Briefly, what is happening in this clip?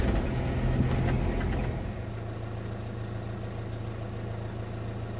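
Vehicle engine running, heard from inside the cabin.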